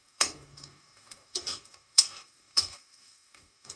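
Metal spatula stirring food in a frying pan: about six sharp, irregular clinks and scrapes against the pan over a faint sizzle.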